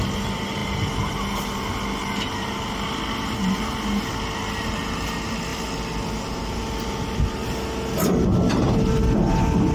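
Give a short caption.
Machinery running with a steady hum.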